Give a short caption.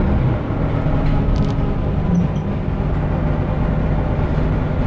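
Articulated city bus heard from inside while driving.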